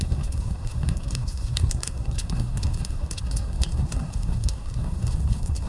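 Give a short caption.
Fire crackling: irregular sharp pops and snaps over a steady low rumble.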